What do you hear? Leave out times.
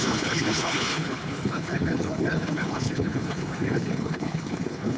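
Off-road vehicle engines running in a steady drone as one vehicle tows another through snow.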